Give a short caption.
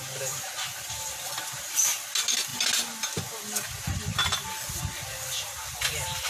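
Glazed ceramic plates and bowls clinking and knocking against each other as they are handled and stacked.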